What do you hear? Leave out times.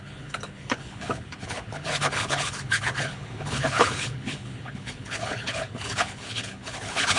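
Cloth rag rubbing back and forth over a Plymouth Duster's bare steel floor pan, wiping it down with acetone to strip grease and wax, in irregular scrubbing strokes.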